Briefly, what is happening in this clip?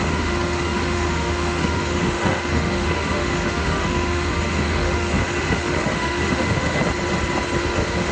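Helicopter in flight, heard from on board: a steady engine and rotor noise with a constant high-pitched whine.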